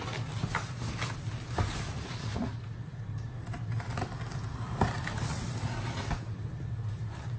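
Packing tape on a large cardboard box being slit along the seam, with scrapes, rustles and taps of hands on the cardboard, over a steady low hum.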